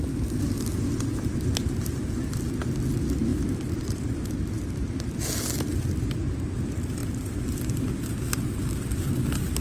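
Open cooking fire crackling, with scattered sharp pops over a steady low rumble and a brief hiss about five and a half seconds in.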